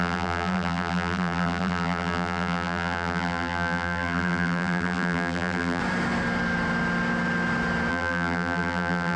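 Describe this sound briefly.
Snowmobile engine running steadily at trail speed, heard from on board the sled, its note dipping slightly and rising again with small throttle changes. A thin high whine runs along with it.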